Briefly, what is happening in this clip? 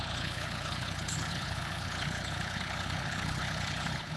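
Massey Ferguson 1035 DI tractor's three-cylinder diesel engine running steadily as it pulls a cultivator through dry tilled soil.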